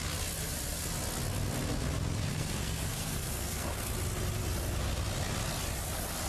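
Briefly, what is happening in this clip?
Engine running steadily with a low drone, under an even hiss, from the machinery at a pressure-washing job.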